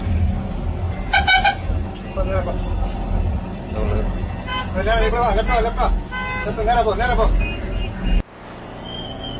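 Ashok Leyland tourist bus's diesel engine running low as the bus creeps along, with a short horn toot about a second in. The engine rumble cuts off abruptly near the end.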